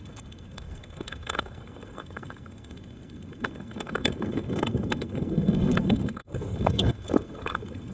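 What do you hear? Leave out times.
Hands working at the back of a scooter's plastic headlight housing, fitting an LED bulb into the headlamp socket: scattered plastic clicks and taps with rubbing and rustling.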